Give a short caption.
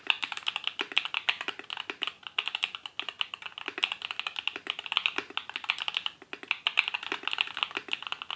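Fast, continuous typing on a foam-modded PressPlay Apollo61 Lightyear mechanical keyboard fitted with factory-lubed Akko V3 Cream Yellow Pro linear switches: a dense, clacky stream of keystrokes, with a few brief pauses.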